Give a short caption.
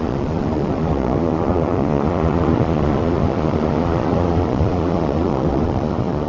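Surf breaking and washing up a sandy beach, a continuous rushing wash that swells and eases.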